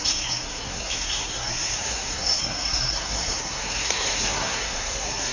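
Steady outdoor road-traffic noise, a low rumble without a clear pitch.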